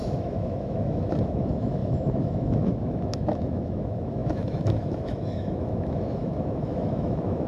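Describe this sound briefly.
Steady rush of wind over the microphone of a handlebar-mounted camera on a cyclocross bike ridden at speed, with tyre noise on wet tarmac.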